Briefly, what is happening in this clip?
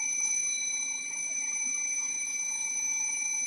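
Vertical engine head surface grinding machine running steadily while it grinds an engine cylinder head: a steady high-pitched whine with overtones over a continuous hiss.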